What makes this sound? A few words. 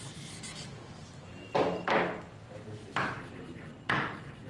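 chalkboard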